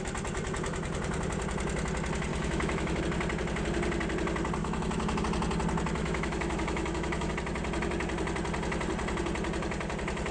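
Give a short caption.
Vintage diesel tractor engine running steadily under way, heard from the driver's seat, with a rapid, even knocking beat from its firing strokes.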